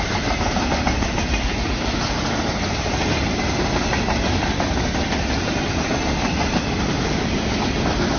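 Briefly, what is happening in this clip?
A train rolling past close by: steady heavy rumble, with the cars' wheels clicking over the rails.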